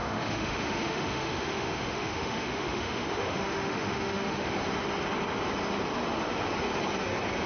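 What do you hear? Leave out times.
Boeing 737 airliners' turbofan engines running on the runway: steady jet engine noise with a steady whine.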